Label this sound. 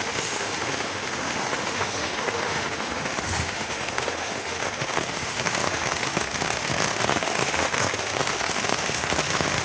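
rain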